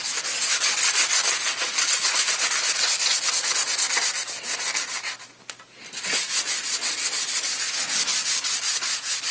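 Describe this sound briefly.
Sandpaper rubbed by hand over the shaft of a composite Bauer Total One NXG hockey stick in rapid back-and-forth strokes, scuffing the finish before spray painting, with a few short pauses.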